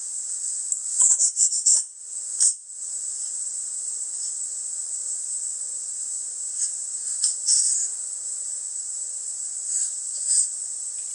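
A steady high-pitched hiss runs throughout, with short breathy bursts from an infant about one, two, seven and ten seconds in.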